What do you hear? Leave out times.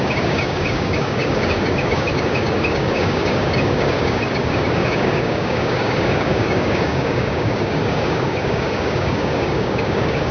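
Surf washing against the rocks and wind on the microphone, a steady rushing noise throughout.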